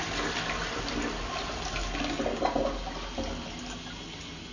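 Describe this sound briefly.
Armitage Shanks close-coupled toilet being flushed.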